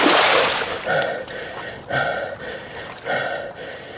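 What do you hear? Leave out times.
A man breathing inside a gas mask.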